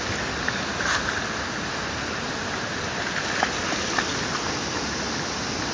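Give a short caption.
Steady rush of flowing river water, with a few light splashes as a dog wades through the shallows.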